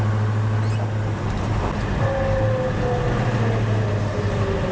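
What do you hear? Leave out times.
Chevelle SS454's 454 big-block V8 running at a steady cruise with a deep, even exhaust drone.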